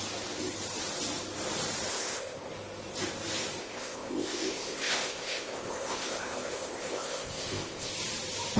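Running water hissing steadily in a tiled bathroom, swelling and easing in waves, with a single knock near the end.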